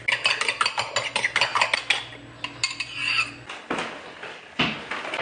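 A fork beating eggs in a ceramic bowl: fast, rapid clinks of metal on ceramic for about three and a half seconds. After that, two separate louder knocks.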